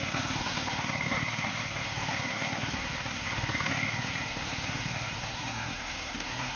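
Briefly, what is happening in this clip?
Lifted Toyota pickup's engine running at low revs as it rock-crawls, the throttle easing on and off so the sound swells and falls gently.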